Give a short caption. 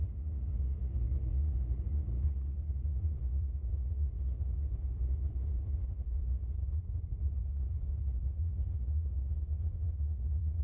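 A muscle car's engine running hard over a constant deep rumble.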